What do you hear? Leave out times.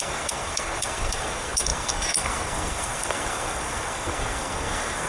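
Flint struck against a steel fire striker.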